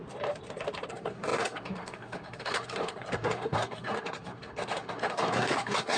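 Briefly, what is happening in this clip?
Plastic vacuum-storage bag packed with clothes crinkling and rustling irregularly as it is handled and pressed down.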